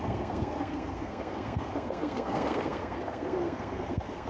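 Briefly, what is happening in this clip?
Small sea waves lapping and gurgling among shoreline rocks, with a few soft knocks.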